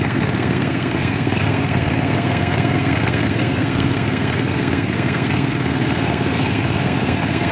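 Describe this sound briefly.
Large carriage band sawmill running with a steady mechanical drone, the band saw blade cutting lengthwise through a pine log fed on the carriage.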